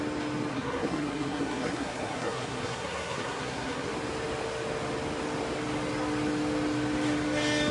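Steady woodworking-machine noise from a two-head CNC mortising machine: its spindles whine at two steady pitches over a constant hiss of workshop machinery. The lower whine drops out for a few seconds midway and returns.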